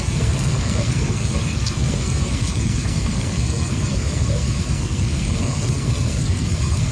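Rain falling on a pond, a steady even patter of drops with a low rumble beneath.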